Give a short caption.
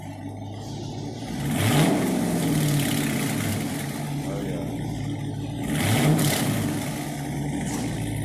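2019 Dodge Charger R/T's 5.7-litre HEMI V8, with its mid mufflers deleted and the resonators still on, settling from a fresh start into idle.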